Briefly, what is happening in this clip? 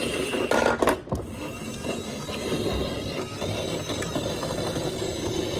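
Battery-powered toy garbage truck's small geared motor whirring in stretches as its side lifting arm lowers and raises.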